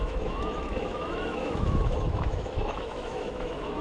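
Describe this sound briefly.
Arctic Leopard electric trial motorcycle's motor whining, its pitch rising and falling with the throttle, over the rumble and knocks of the bike riding a rough dirt trail.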